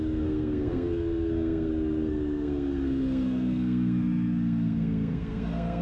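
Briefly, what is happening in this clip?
Aprilia Tuono V4 1100's V4 engine heard onboard at track speed, its pitch rising and falling repeatedly as the throttle is opened and rolled off through corners.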